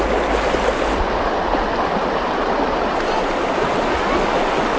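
River water flowing, a steady rushing wash.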